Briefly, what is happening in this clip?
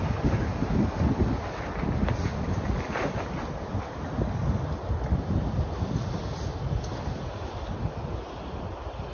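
Wind gusting on the microphone, over the faint sound of a Lexus GX470 SUV driving slowly through snow.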